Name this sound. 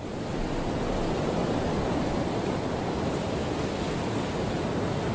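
noise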